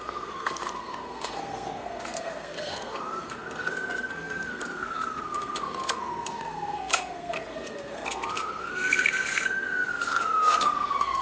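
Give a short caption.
Emergency vehicle siren wailing.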